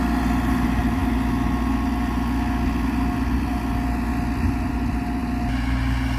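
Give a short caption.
Millat-built Massey Ferguson tractor's diesel engine running steadily while pulling a tillage implement through the field.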